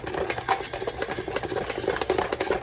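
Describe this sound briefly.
Spoon stirring and scraping thick brownie batter in a mixing bowl.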